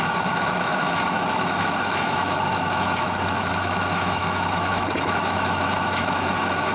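A steady mechanical hum made of several held tones, like running machinery or an idling engine, with faint ticks every half second to a second and a brief louder knock about four and a half seconds in.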